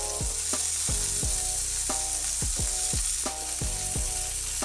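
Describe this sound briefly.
Beef sausages sizzling and frying in hot oil in a grill pan, with many short clicks and knocks as they are moved and turned with a spatula.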